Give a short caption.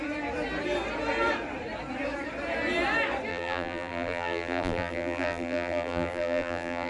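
Several people talking over one another around a vehicle, an unintelligible hubbub of voices.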